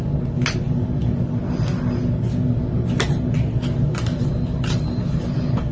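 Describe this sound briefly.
Cardstock pieces handled on a tabletop: rustling and about half a dozen sharp little taps and clicks as paper layers are picked up, laid down and slid into place, over a steady low hum.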